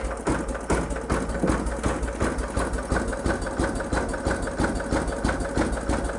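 Ride-on lawnmower engine freshly started from cold, running on choke with a little throttle: a steady fast pulsing beat over a low hum.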